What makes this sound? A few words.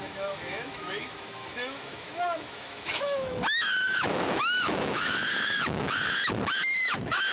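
people screaming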